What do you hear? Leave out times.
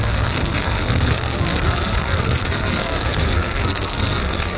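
Motorcycle engine running steadily while riding a gravel track, over a constant hiss of wind and road noise.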